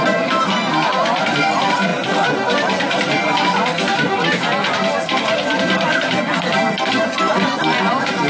St. artin Hütte, Bayern
Zünftige Musik an heimeligen Platz.